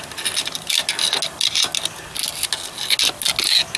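A long metal tool clicking and scraping against the gears and the broken-nut fragments inside an open Arctic Cat 250 ATV transmission case, in about a dozen irregular sharp ticks and short scrapes. The fragments are the remains of the nut that came off inside the locked-up transmission.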